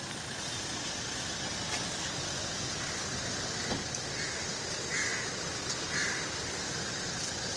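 Steady outdoor background noise of traffic, with a crow cawing a few times in the middle.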